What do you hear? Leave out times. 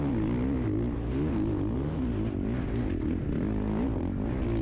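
Dirt bike engine being ridden hard, revving up and down without pause, its pitch rising and falling over and over as the throttle opens and closes.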